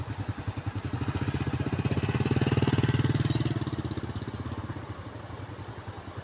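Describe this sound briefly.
Small motorcycle engine running with a fast, even beat.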